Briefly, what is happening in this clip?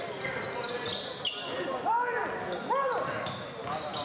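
Basketball bouncing on a hardwood gym floor during live play, with sharp thuds through the whole stretch and voices calling out, echoing in a large gymnasium.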